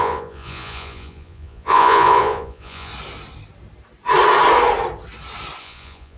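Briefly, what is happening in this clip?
A person breathing hard in rhythm with fast squats.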